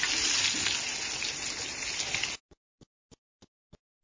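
A skewered row of small floured fish frying in hot oil in a pan, with a steady sizzle. The sizzle cuts off suddenly about two and a half seconds in.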